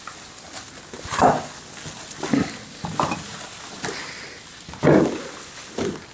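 Footsteps crunching and scuffing over rubble and debris on a concrete floor, about one step a second, two of them heavier than the rest.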